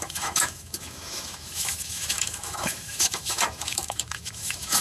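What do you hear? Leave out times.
Light clicks, taps and scrapes of a gloved hand working a steel fuel line's threaded nut into the fitting on a fuel lift pump.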